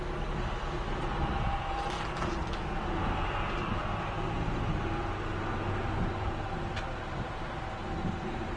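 A car running, heard from inside the cabin as a steady low hum and engine noise, with a couple of faint clicks.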